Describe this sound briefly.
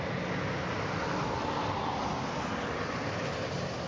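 Boeing 737-800's CFM56-7B turbofan engines on final approach: a steady jet roar and whine that swells and shifts in pitch several times as the airliner closes in.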